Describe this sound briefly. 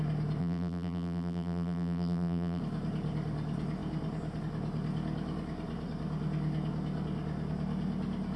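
A small boat's engine running steadily at low speed, a low drone that swells slightly now and then.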